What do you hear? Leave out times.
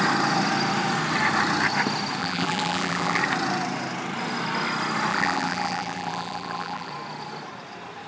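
Several go-kart engines running around the track. The sound swells as karts pass close and fades as they draw away, several times over, with the engine pitch rising and falling as the drivers work the throttle.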